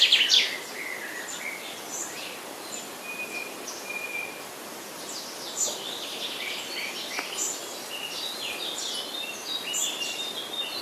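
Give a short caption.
Woodland birdsong: many short, high chirps and calls from several birds.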